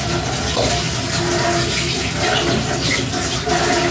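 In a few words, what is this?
kitchen sink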